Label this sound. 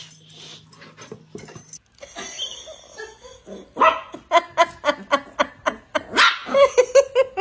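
dog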